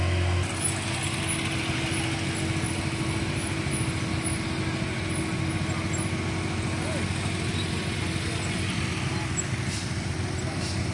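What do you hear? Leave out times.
A truck's engine idling close by.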